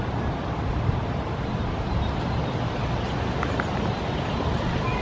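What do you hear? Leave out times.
Steady outdoor background noise.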